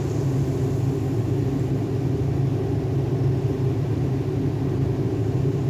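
A steady, unchanging low rumble with a faint hiss over it, with no distinct knocks or splashes.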